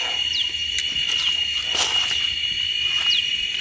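Outdoor wildlife chorus: a steady high-pitched insect drone, with short downward-sliding chirps repeating roughly once a second.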